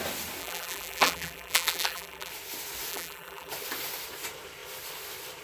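Clear plastic bag crinkling and rustling as it is handled, with a sharp crackle about a second in and a quick cluster of crackles just after.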